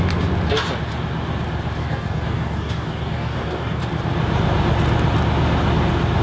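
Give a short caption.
Voyager diesel train in motion: a steady low engine drone and running rumble.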